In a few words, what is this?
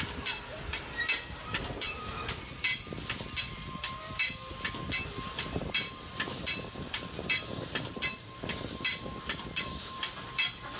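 railroad car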